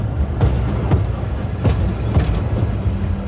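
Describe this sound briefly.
Steam-hauled train running, with sharp clacks of wheels over rail joints, often in pairs, over a low rumble.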